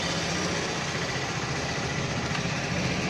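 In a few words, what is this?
traffic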